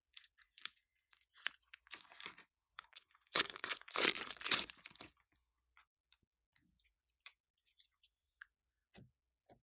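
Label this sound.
slime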